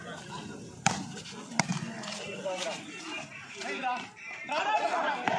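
Spectators' chatter around a volleyball rally, with two sharp smacks of a hand hitting the ball less than a second apart early on, and a loud shout from the crowd near the end.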